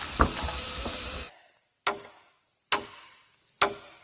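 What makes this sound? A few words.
machete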